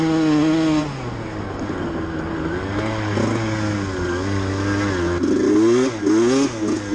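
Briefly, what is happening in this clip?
Small two-stroke KTM dirt bike engine, heard from on the bike while riding a dirt track. The revs climb and fall again and again, with sudden drops as the throttle is shut or a gear is changed.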